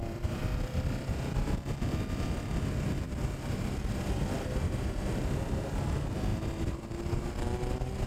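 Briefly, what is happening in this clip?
1999 Honda Civic's engine pulling up through the gears.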